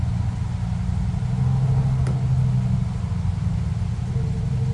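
A steady low motor hum with a few steady pitched tones, like an engine idling, and a single faint click about two seconds in.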